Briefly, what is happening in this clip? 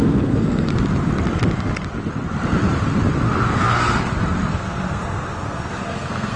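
Street traffic, with motorcycle and car engines running close by, heard over a low rumble of wind on the microphone from the moving rider.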